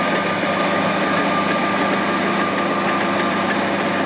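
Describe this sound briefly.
Caterpillar crawler dozer's diesel engine running steadily under load as it tracks over and packs chopped corn silage, with a steady whine above the engine note.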